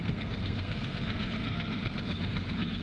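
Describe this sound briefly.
Diesel-hauled passenger train on the move, heard from on board: the WDG3A locomotive's ALCO V16 diesel engine runs steadily under the rumble and clatter of the coaches' wheels on the track.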